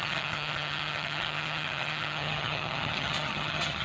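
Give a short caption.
Tractor diesel engine running hard and steady under heavy load, trying to pull a loaded sugarcane trolley that is stuck in deep mud.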